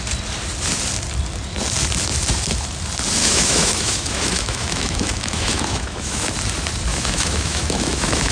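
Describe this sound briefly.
A flying insect buzzing close by.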